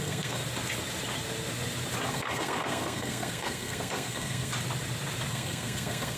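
Goat hooves knocking on a wooden pen floor and a sack rustling, with a cluster of knocks about two and a half seconds in, over a low steady hum.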